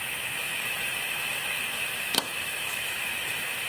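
Steady background hiss, with one sharp light click about two and a half seconds in as a small brass bracket is set down on a wooden work board.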